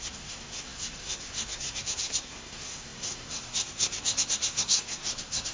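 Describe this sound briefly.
Flat paintbrush scrubbing acrylic paint onto canvas.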